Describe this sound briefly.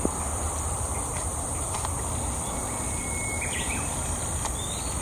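Steady, high-pitched insect chorus, shrilling without a break over a faint outdoor hiss.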